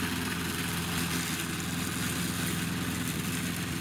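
Petrol walk-behind rotary lawn mower running steadily and loudly as it is pushed through grass, an even engine drone under the hiss of the blade cutting.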